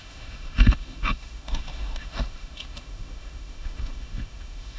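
Close handling noise: scattered clicks, knocks and rubbing, with a louder thump a little under a second in, over a low rumble.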